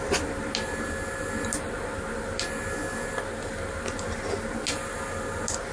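Sharp clicks of a vape box mod's fire button pressed and released in short pulses, dry-firing new coils at 140 watts to break them in and check for hot spots. A faint high tone holds between some press-and-release pairs.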